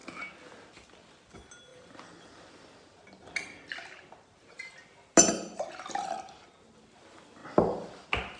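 Cynar liqueur poured from its glass bottle into a metal jigger and tipped into a glass champagne flute, with small clinks of glass and metal. Several sharp knocks and clinks, the loudest about halfway through and two more near the end.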